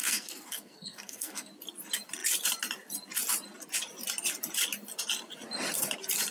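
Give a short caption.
Flat plastic weaving wires being handled and worked into a knot.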